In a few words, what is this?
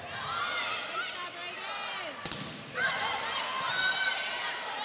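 volleyball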